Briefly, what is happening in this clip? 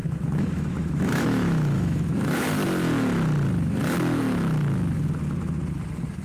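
S&S 131 cubic-inch stroker V-twin with 625 cams, in a 2003 Harley-Davidson Road Glide, idling.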